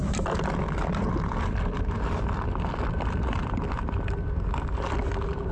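Steady rushing outdoor noise with many small clicks and rustles from handling gear close to the microphone; a faint steady hum comes in about three seconds in.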